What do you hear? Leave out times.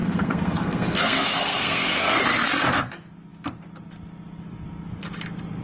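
Cordless drill driving self-drilling screws into a school bus's sheet-metal side panel.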